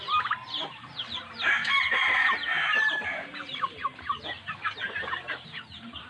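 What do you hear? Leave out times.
A flock of young Japanese shamo chickens peeping and clucking continuously in many short, overlapping calls.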